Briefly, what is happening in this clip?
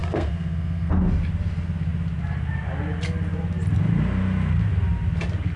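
Eating sounds: a metal fork knocking and clicking against a cardboard meal box.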